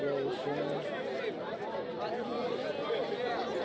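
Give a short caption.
Crowd chatter: several voices talking over one another in the background.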